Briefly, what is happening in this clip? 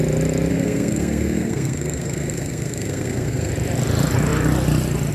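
A motor vehicle engine passing by.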